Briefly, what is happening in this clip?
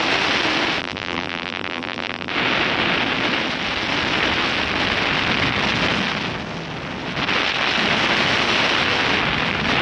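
Wind rushing over a microphone on a hang glider in flight.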